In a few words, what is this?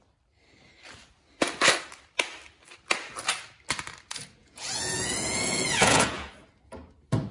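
power drill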